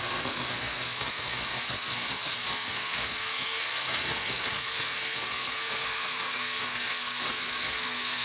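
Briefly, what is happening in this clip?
Angle grinder with a flap sanding disc grinding down a weld on steel square tubing: loud, steady grinding over the motor's hum.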